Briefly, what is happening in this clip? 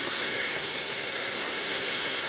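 Electric hand mixer running at a steady speed, its beaters churning thick cream cheese batter, with a constant motor hum and whirr.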